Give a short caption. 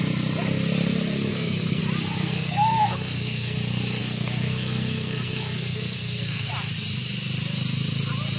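Small ATV engine running steadily at a distance as the quad bike circles a dirt track.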